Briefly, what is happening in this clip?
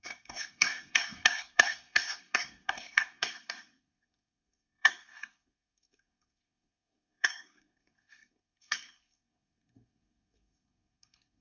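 Metal spoon scraping and clinking against a glass baking dish as the last of the food is scooped out. The strokes come in quick runs, with single clinks and pauses between them.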